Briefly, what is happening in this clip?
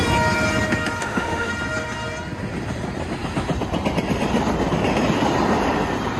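BNSF diesel freight train passing close by.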